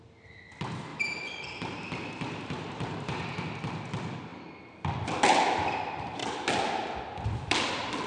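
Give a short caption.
Squash rally.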